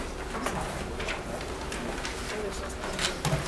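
Classroom room noise: faint, indistinct murmur of voices with scattered clicks, knocks and paper rustling over a steady low hum.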